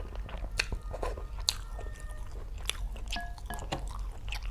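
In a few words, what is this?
chewing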